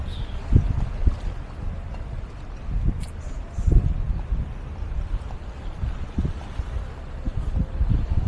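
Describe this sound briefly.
Footsteps on a stone-paved promenade with irregular knocks, under an uneven low rumble of wind on the microphone, with faint voices in the background.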